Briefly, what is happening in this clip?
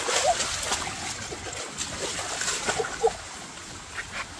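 Hands splashing and sloshing in shallow muddy water while groping for fish by hand.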